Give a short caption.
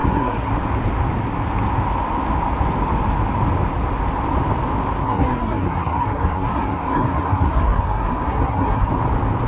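Steady riding noise from a bicycle on a city street, with tyres rolling on asphalt, wind on the microphone, a constant hum and car traffic.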